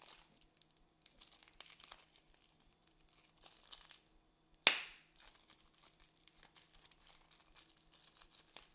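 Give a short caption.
Thin plastic bags crinkling and rustling as they are handled and torn open by hand, in repeated stretches, with a few sharp snaps.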